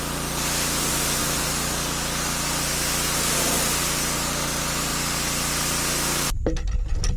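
Pressure washer running steadily, a loud hiss of spray over a low motor hum, the jet hitting the bark of a log. About six seconds in it cuts off abruptly, followed by a few sharp knocks.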